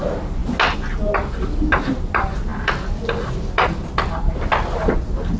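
Chalk tapping and clicking against a blackboard while drawing a diagram: about ten sharp taps at irregular intervals.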